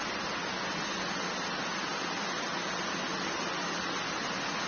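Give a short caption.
Heavy rain pouring steadily onto trees, lawns and buildings.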